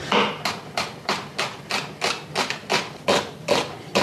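Knife thinly slicing peeled shallots on a cutting board: a steady rhythm of short crisp cuts, about three a second.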